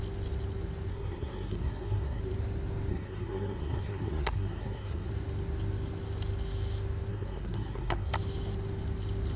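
Three sharp computer-mouse clicks: one about halfway through and two in quick succession near the end, with a brief soft rustle between them. Under them runs a steady electrical hum and hiss.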